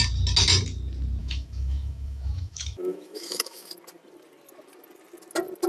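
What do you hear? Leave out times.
Someone eating with a spoon from a bowl: irregular metal clinks of the spoon against the dish.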